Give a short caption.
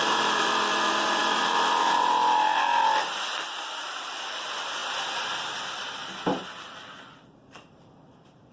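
Electric jigsaw cutting a curved line through a wooden board.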